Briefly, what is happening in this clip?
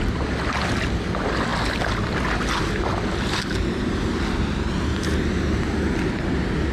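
Footsteps in flip-flops splashing through a shallow stony river.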